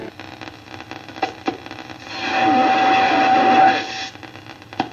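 Hammarlund HQ-100 tube shortwave receiver being tuned across the band, heard through its speaker: static hiss and crackles, with a louder rush of noise and a steady whistling tone in the middle.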